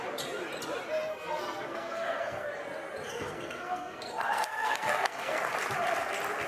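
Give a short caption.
Basketball bounces on a hardwood gym floor during live play, mixed with players' and spectators' voices calling out across the gym.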